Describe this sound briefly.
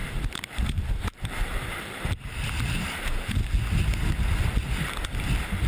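Heavy wind buffeting on a GoPro action camera's microphone during a high-speed downhill ski run: a loud, gusting low rumble with a rushing hiss, cut by several brief dropouts.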